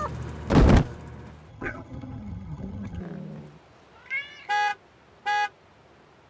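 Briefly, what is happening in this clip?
A cat meows.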